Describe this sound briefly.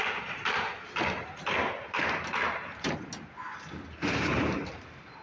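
Footsteps on a rebar mesh laid over steel slab formwork plates.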